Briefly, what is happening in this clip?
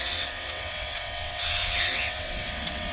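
Dr. Pen electric microneedling pen buzzing quietly and steadily as its needle tip is run over the cheek, with irregular brief scratchy noises over the buzz.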